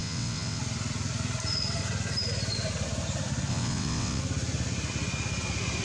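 Steady low engine rumble of a nearby motor vehicle idling or running, with a few faint high chirps about one and a half seconds in.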